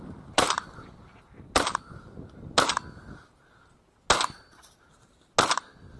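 Shotgun fired five times in quick succession, roughly a second apart, each a sharp crack with a short echo.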